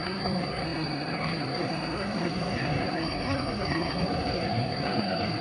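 Steady machine-shop noise: machinery running with a continuous whine over a dense rushing noise.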